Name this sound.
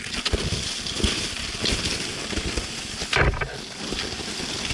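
footsteps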